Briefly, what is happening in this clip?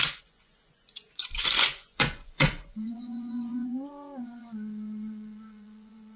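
A deck of tarot cards being shuffled by hand.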